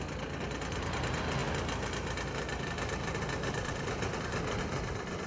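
Large-scale RC Piper Cub model's engine idling steadily as the plane is held on the runway, swelling slightly about a second in.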